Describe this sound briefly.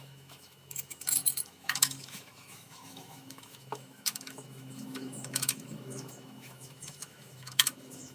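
E-TEC II four-cylinder engine running with a faint low hum and scattered light ticks and clicks from the top end: the valve-train tick that the video puts down to dirty hydraulic lifters.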